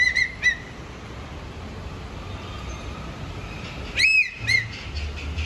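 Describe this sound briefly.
Animal calls.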